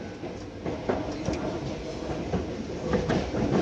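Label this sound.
train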